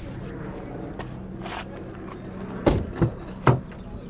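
Rear door of a Toyota Land Cruiser being unlatched and swung open: three sharp clunks in quick succession about three seconds in, over a low steady hum.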